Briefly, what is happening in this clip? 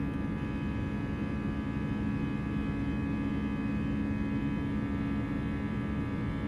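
Airbus A320 passenger cabin during the climb after take-off: the jet engines run steadily, heard as a loud, even drone with a strong low hum and several steady higher whines.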